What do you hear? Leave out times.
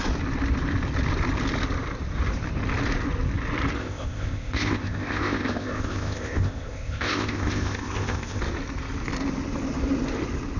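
Norco Range enduro mountain bike descending a dirt trail at speed: steady rolling tyre noise and wind on the microphone, broken by frequent sharp knocks and rattles from the bike over bumps.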